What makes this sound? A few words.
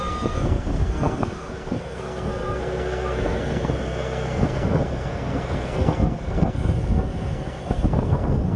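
skid steer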